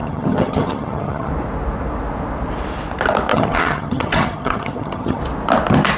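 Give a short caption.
Plastic food containers being handled: clicks and knocks as lids are pressed on and the boxes are stacked and set on a countertop, in several short clusters.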